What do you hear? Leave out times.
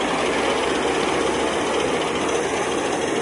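2.5-inch gauge LBSC Ayesha live steam locomotive running along a miniature railway, with a steady rattle and hiss of wheels and steam picked up close on board.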